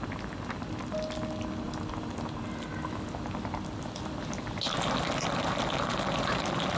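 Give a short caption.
Sukiyaki simmering in its soy-and-sugar warishita broth in a shallow pot: a soft bubbling with small ticks.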